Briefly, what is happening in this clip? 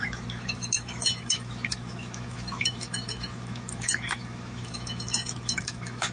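Domestic cat chewing small dry pieces of chicken and egg from a glass plate: irregular bursts of crisp crunching clicks with short pauses between them, and a few sharper clinks against the glass.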